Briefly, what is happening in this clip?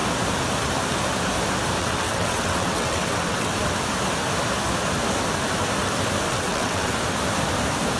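Whitewater of the South Fork Snoqualmie River rushing over boulders in a close, steady, unbroken wash of water noise. The river is running high and in flood after heavy rain has melted fresh snow.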